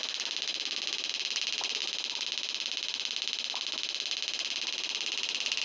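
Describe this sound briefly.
Small speaker driven by a two-transistor NPN/PNP relaxation oscillator (a Forrest Mims audible light probe), with a 1 megohm resistor in place of the photoresistor. It sputters on and off in short bursts as the resistor is pushed into the breadboard.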